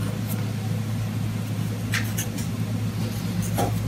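Felt-tip marker drawing on paper, a few faint scratchy strokes, over a steady low hum.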